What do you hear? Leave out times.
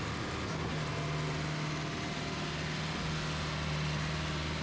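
Putzmeister TK70 trailer concrete pump running steadily through a water pressure test: a diesel engine's steady drone with water splashing and churning in the hopper.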